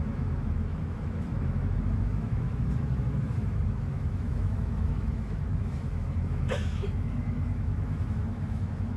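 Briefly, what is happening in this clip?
Scania DC09 five-cylinder diesel of a Scania K250UB midibus running under way, heard from inside the bus with a steady low rumble of engine and road.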